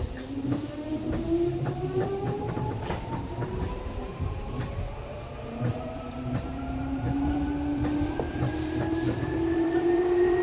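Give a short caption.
Seibu 2000 series electric train pulling away and accelerating, heard from inside the car near the line breaker. The traction motor and gear whine rises steadily in pitch over the low rumble of the wheels on the rails.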